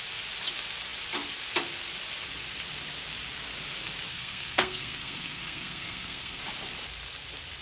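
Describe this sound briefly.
Skirt steak and fajita vegetables sizzling on a charcoal grill, a steady quiet hiss.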